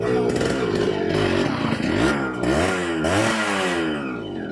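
Motorcycle engine revved repeatedly as it pulls up, loud, its pitch rising and falling several times.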